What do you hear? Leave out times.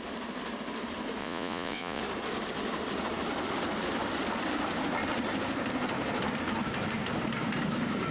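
Model train running past on the track, wheels clicking over the rail joints.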